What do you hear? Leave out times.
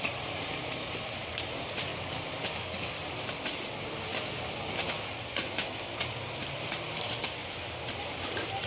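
A brush cutter's engine running steadily in the background.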